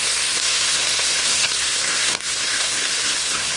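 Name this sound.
frying food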